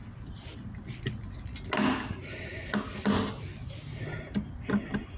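A metal hand tool clicking and scraping against the head of a screw stuck in a motorcycle tire as the screw is worked loose. The sound is a handful of short, sharp clicks spread out over a few seconds, over a low background hum.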